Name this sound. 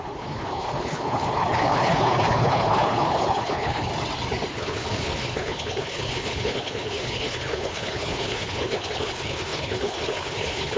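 passenger train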